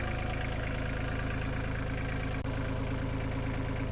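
Isuzu 3LD1 three-cylinder diesel engine idling steadily just after an oil change, with oil pressure built up; the engine sound stops just before the end.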